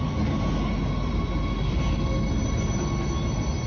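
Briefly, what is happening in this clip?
Stadler GTW diesel light-rail car approaching and passing close on street track: low diesel and wheel rumble with thin, steady high-pitched wheel squeal.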